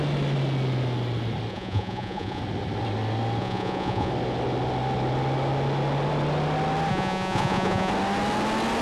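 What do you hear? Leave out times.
Onboard sound of a track car at speed.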